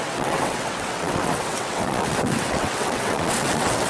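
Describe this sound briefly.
Wind buffeting the microphone in irregular gusts and thumps over a steady wash of harbour water.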